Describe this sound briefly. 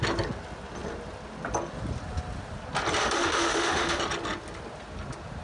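Caterpillar excavator's diesel engine running as its bucket tips soil into a steel dump truck bed.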